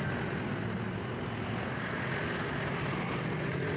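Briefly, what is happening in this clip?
Engine noise of passing road vehicles, swelling and fading several times.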